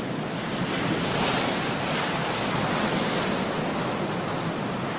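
Ocean surf and wind: a steady rushing noise.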